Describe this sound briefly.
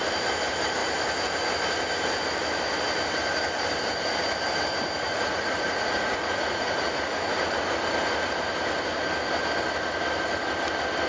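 Freight train of covered hopper cars rolling past, with steady wheel-and-rail noise and a steady high-pitched whine over the first part.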